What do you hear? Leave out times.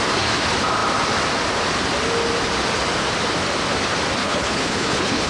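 Steady hiss of wind and rain, even and without rhythm.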